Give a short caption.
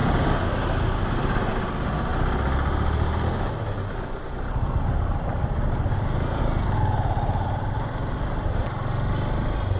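Motorcycle on the move, heard from a helmet-mounted camera: engine and road noise under heavy wind buffeting on the microphone, with a low rumble that keeps swelling and easing.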